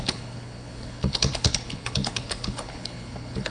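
Computer keyboard keys clicking in short, irregular runs, the busiest stretch about a second in, over a faint steady low hum.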